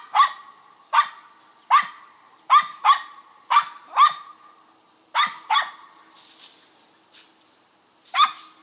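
Mountain Feist squirrel dog barking at the base of a tree: short, sharp barks in uneven bursts, about eleven in all, with a long pause before the last. This is the steady barking of a treeing dog.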